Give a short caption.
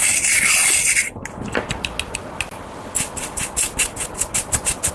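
Fingers scraping and crumbling pressed pink eyeshadow powder out of a small plastic compact: a run of short, scratchy scrapes and ticks over a faint steady hiss.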